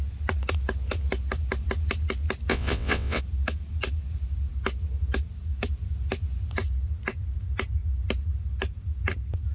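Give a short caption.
A blade chopping at a wooden stick in a run of short, sharp knocks.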